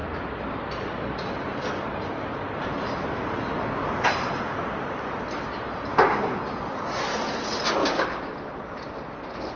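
Busy city street noise: a steady wash of traffic and crowd, broken by a few sharp clacks about three and a half and five and a half seconds in and a short cluster of them near eight seconds.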